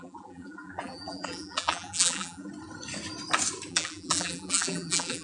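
Metal spoon clinking and scraping against a small stainless-steel bowl while beating cornflour with hot milk into a smooth paste; irregular clicks that come quicker in the second half.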